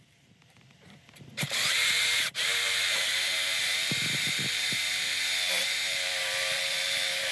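Cordless reciprocating saw cutting out rotted wood sill plate. It starts a little under one and a half seconds in and then runs steadily at full speed with a whine, with a few low knocks as the blade works in the cut.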